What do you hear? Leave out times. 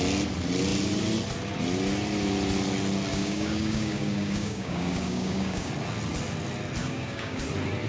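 Engines of several battered demolition-derby minivans and vans racing around a dirt figure-8 track, revving up and down as they accelerate and back off.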